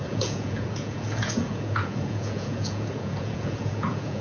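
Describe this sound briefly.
Frozen chocolates being popped by hand out of a flexible silicone mold: scattered soft rustles and small clicks of the mold flexing and peeling away.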